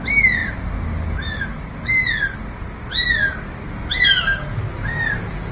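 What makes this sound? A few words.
kitten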